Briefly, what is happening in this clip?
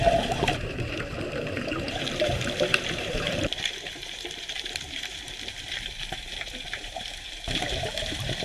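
Water noise picked up underwater: a steady rushing hiss.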